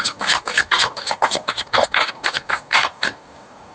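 Tarot cards being shuffled by hand: a quick run of crisp card snaps and flicks that stops a little over three seconds in.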